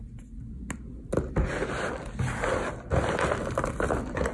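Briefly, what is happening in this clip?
A hand pressing into and stirring a pile of dry crushed bar-soap chunks and shavings, the pieces crunching under the fingers.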